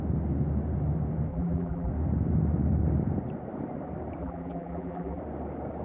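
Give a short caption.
Distant rumble of a Metro-North train led by a GE Genesis P32AC-DM diesel locomotive passing across the river, with a low steady engine hum.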